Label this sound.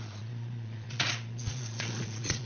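objects clinking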